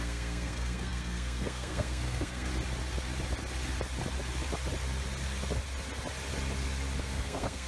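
A boat's engine running steadily as it travels along a canal, with a low drone and irregular short knocks over it.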